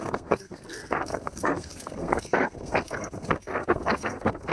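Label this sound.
footsteps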